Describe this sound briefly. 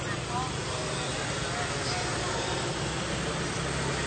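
Street market ambience: people talking nearby over a steady low motor hum.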